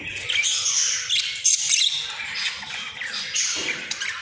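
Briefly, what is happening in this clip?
A small flock of budgerigars warbling and chattering without a break, with rapid chirps and short squawks layered over one another and the odd flutter of wings.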